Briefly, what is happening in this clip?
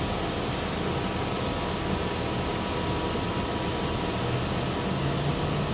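Steady running noise of paint-shop machinery and air.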